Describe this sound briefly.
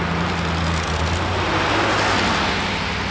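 Road traffic.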